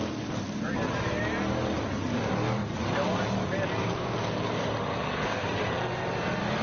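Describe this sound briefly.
A pack of Renegade-class dirt-track race cars running laps together, their engines loud and continuous.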